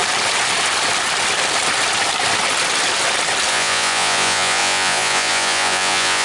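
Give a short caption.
Steady rushing of a waterfall: a constant hiss of falling water.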